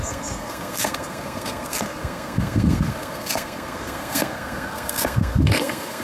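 A large kitchen knife chops through a pile of fresh greens (herbs such as cilantro and fenugreek) onto a cutting board, in sharp strokes roughly once a second at an uneven pace. A couple of dull low thumps fall between the strokes.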